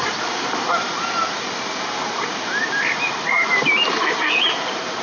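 Ducklings peeping: thin, high calls, some rising in pitch, scattered at first and then louder and more frequent about three seconds in.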